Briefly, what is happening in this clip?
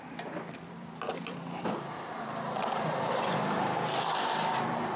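Metal parts and hand tools being handled during a motorcycle repair: scattered clicks and clinks.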